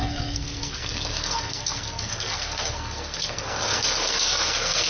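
Shower water running, a steady spraying hiss that grows louder about four seconds in.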